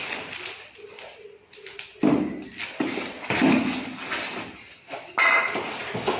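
Unboxing handling noise: polystyrene foam packaging and plastic wrap rubbing, rustling and knocking in several short bursts. There is also a brief steady tone a little over half a second in.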